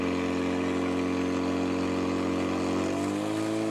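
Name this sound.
fire pump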